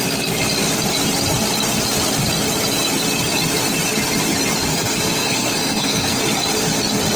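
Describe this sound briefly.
Rice mill machine running steadily, a continuous mechanical noise with several held tones at once.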